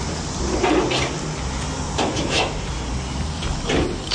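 A few light clicks and taps of tools and clecos on the aluminium tail skin. Near the end a cordless drill starts up against the skin with a high whine and runs for about a second.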